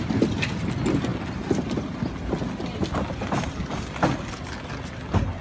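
Irregular hollow knocks on the wooden plank deck of a pier, from footsteps and a car's tyres rolling over the boards, over a low rumble. A few louder knocks come near the end.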